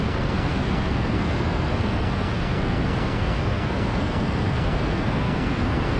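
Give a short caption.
Microlight aircraft in flight: a loud, steady rush of wind and engine noise that never changes.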